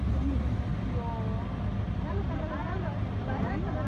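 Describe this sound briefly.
Roadside traffic noise from a stopped queue of vehicles.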